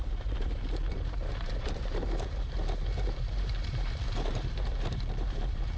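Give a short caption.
Wind buffeting the microphone: a steady, heavy low rumble with light crackling.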